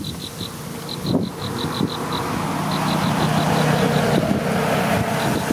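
An insect chirping in a rapid even pulse of high, thin notes, about six a second, in runs of a second or two with short gaps. From about halfway a low rumble swells and grows louder.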